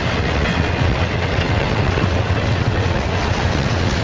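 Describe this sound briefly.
Double-stack container well cars of an FEC intermodal freight train rolling past, their steel wheels running on the rails with a steady clickety-clack over the joints.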